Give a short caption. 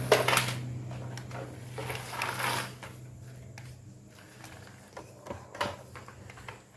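Small electric motor of a toy remote-control car whirring in two stretches, with sharp plastic knocks and clacks of toy vehicles on a tiled floor.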